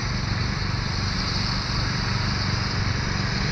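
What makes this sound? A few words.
RC plane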